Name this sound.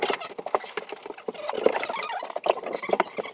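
work clatter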